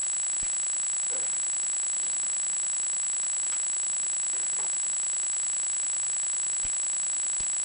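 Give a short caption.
A steady high-pitched whine over a constant hiss, unchanging throughout and the loudest thing present. Beneath it come a few faint, scattered clicks and knocks as the aluminium legs of a SLIK F740 tripod are handled and adjusted.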